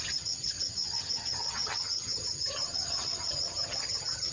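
Cricket chirping steadily in a fast, even rhythm of about five high-pitched chirps a second.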